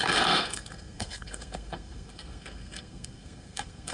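Mostly near silence. Scissors cut through cardstock: a short soft snip just after the start, then a few faint clicks.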